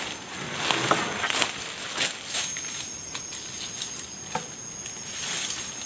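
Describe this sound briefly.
Undergrowth and dry sticks rustling and cracking, with irregular knocks, as a man gathers wood by hand in the forest.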